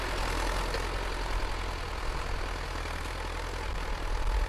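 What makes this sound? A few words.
tractor engine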